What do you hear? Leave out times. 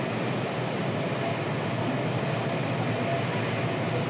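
Steady drone on the open rear deck of a moving ferry: the vessel's engines running at cruising speed, mixed with the rush of water and wind on the microphone.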